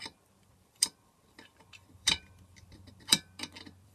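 Steel 12mm spanner clicking against the glow plug and the heater's aluminium burner casting as the plug is tightened. There are three sharp metallic clicks about a second apart, each ringing briefly, with fainter taps between them.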